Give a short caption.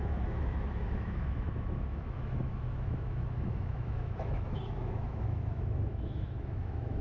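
Steady low rumble of a moving scooter and wind on the microphone, with road traffic around it.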